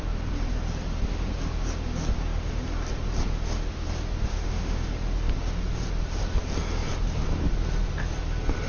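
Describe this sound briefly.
Straight razor scraping through a man's beard stubble in many short, irregular rasping strokes, over a low steady hum.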